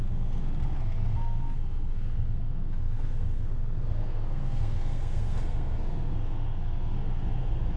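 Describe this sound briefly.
Peugeot 208's 1.2 PureTech three-cylinder turbo petrol engine idling steadily, heard from inside the cabin.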